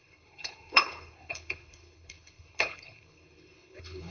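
Steel cookware knocking and clinking as it is handled: a scattering of sharp metal knocks, the loudest about a second in and just before three seconds. Near the end a softer, fuller sound starts as rice and water are tipped into an aluminium pressure cooker.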